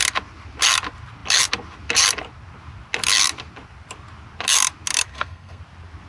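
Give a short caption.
Hand ratchet tightening the clamp that holds a muffler onto a diesel heater's exhaust pipe: a few single clicks.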